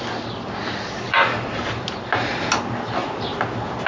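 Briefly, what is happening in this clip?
Scattered metallic clicks and clinks of a small hand tool working a nut on a portable generator's carburetor.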